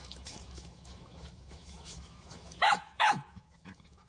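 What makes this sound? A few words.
dog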